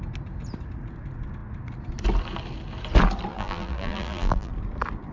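Bicycle riding on a paved path: a low wind and tyre rumble with scattered light clicks and rattles, and a sharper knock about three seconds in.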